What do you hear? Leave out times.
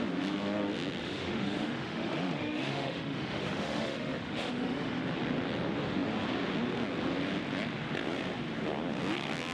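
Motocross bike engines revving hard and backing off over and over, the pitch rising and falling without a break.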